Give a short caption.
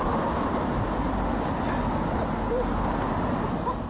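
Litter of German shepherd puppies squeaking while they nurse.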